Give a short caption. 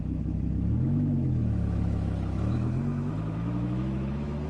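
Dodge Viper's V10 engine starting: a short crank.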